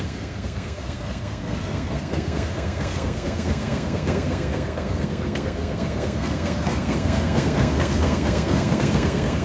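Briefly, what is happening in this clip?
Freight cars of a mixed freight train rolling past at track speed, their steel wheels rumbling and clicking on the rails in a steady clickety-clack.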